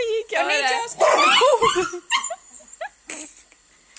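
Street dogs whining and yelping: long wavering whines in the first second, a louder rough outburst from about one to two seconds in, then a few short yips.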